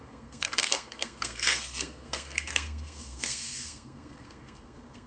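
Paper sachet of vanilla sugar opened and handled: a run of short paper crackles and rustles, then a brief hiss as the sugar pours into a glass bowl of eggs.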